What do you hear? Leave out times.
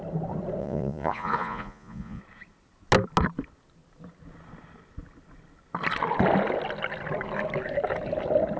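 Sea water sloshing and splashing against a waterproof action camera at the surface, over a steady hum from a small boat's engine.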